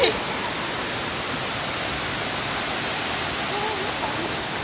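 Forest insects buzzing steadily in a high-pitched drone, over a constant rushing noise from a waterfall.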